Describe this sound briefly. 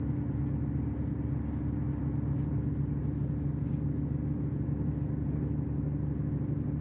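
Running noise inside the cabin of a Resort Asunaro HB-E300 hybrid diesel-electric train: a steady rumble with a low engine and motor hum, and faint clicks from the rails.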